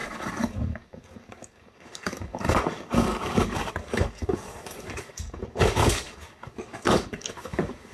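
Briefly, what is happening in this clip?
Utility knife slitting packing tape on a cardboard box, with scraping, tape tearing and cardboard flaps being pulled open. It comes in irregular bursts with short pauses.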